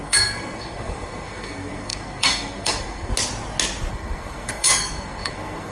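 A metal spoon clinking against a stainless steel bowl and kitchen dishes: about eight sharp clinks at uneven intervals, the loudest about four and a half seconds in, some ringing briefly.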